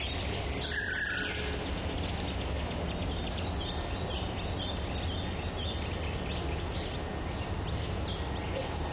Bushland/Forest Distant Birds and Windy Trees
Recording of ambient birds and wind through the trees at Point Halloran, QLD Australia. This sample has muffled birds and some low rumble and tones from
Captured with a BP4025 microphone and ZOOM F6 floating-point recorder.
forest, nature, wind, birds, bush, ambient, trees, ambience